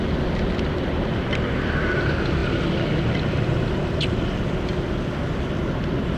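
Steady riding noise from inside a full-face helmet: wind rush and tyre hiss on a wet road over the low running of a Honda Vario 125 scooter's single-cylinder engine.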